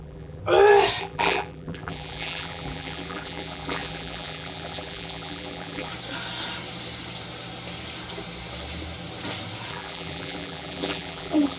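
Two loud, short coughs about half a second in, from choking on a spoonful of ground cinnamon, then a kitchen tap running steadily.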